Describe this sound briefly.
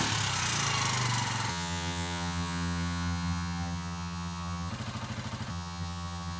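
Suzuki ST250E's 249 cc air-cooled single-cylinder engine idling steadily through its exhaust.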